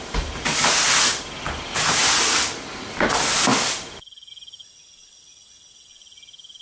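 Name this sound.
cricket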